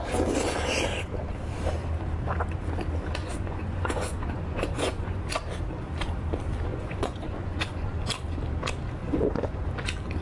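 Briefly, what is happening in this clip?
Close-miked chewing and biting of pork belly: a steady run of wet mouth clicks and smacks.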